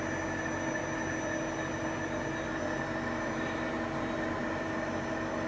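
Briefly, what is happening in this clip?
Kitamura Bridge Center 8 CNC machining center running with a steady mechanical hum and several held whining tones.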